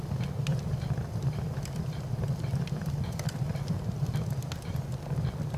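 Fire crackling: a steady low rumble with irregular sharp pops and crackles scattered throughout.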